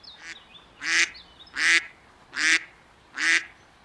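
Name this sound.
duck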